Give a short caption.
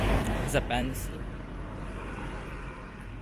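A motor vehicle passing close by on the road: a steady engine hum.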